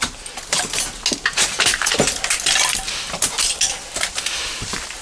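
Footsteps on loose rubble and broken shards, a dense, irregular run of sharp crunches and clinks as the debris shifts underfoot.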